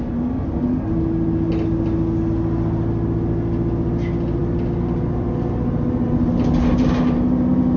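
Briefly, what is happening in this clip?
Interior of an Alexander Dennis Enviro400 double-decker bus on the move: a steady diesel engine and drivetrain drone.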